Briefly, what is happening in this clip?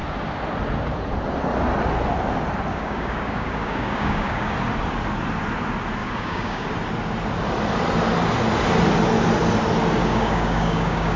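Road traffic going past.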